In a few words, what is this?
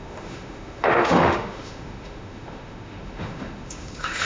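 pouring liquid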